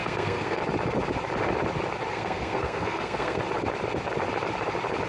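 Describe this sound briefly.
Steady blowing hum inside the cabin of a VW Golf 7 running with its air conditioning on: ventilation air over the idling engine, while the A/C is cooling the evaporator.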